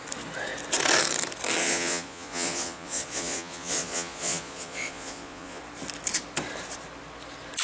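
Green 3M masking tape being pulled off the roll and pressed and rubbed down along the car's paint by gloved hands: a run of irregular ripping and rubbing sounds of varying length.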